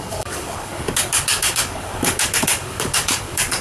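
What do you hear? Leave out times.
Loose wooden bed slats clacking and knocking against each other and the frame as they are pushed together and shifted by hand.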